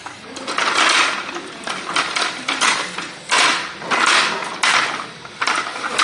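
Plastic push-along toy dog clattering over a stone floor as it is pushed: a run of sharp, irregular plastic clacks and rattles, several a few seconds apart.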